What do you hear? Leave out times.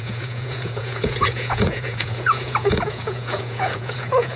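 Eleven-day-old Icelandic Sheepdog puppies squeaking and whimpering in short, high cries.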